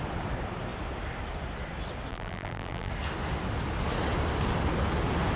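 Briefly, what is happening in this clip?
Sea surf washing onto a sandy, rocky beach, with wind rushing over the microphone.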